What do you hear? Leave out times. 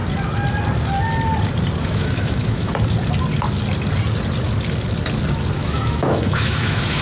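A metal utensil knocks against a stainless steel bowl a few times while chicken pieces are turned in it.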